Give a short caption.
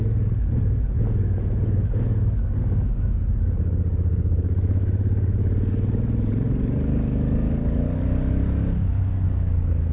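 Honda Africa Twin motorcycle engine under way on a gravel road. Its pitch climbs and drops back several times as it accelerates and changes up through the gears, over steady wind and tyre noise.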